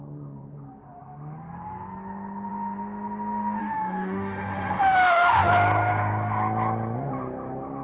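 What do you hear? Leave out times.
A car drifting past at speed: the engine held high in the revs, its pitch stepping up and down.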